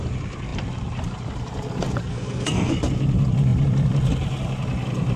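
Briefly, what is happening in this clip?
A 200 HP Mercury Saltwater Series outboard running at low speed, a steady low hum that swells and eases.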